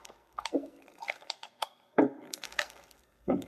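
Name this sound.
impacts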